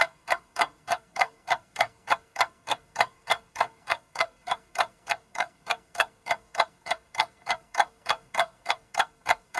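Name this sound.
clock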